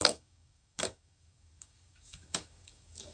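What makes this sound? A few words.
slime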